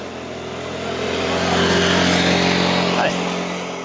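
Motor scooter overtaking a bicycle: its engine hum swells to a peak a little past halfway, then fades as it pulls ahead.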